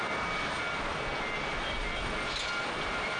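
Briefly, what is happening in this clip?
Jet engines of a Boeing 787-10 climbing out after takeoff, a steady rushing noise.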